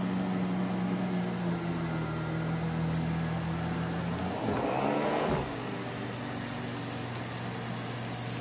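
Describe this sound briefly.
Miele vacuum cleaner running with its powered floor brush on a shaggy rug, a steady hum.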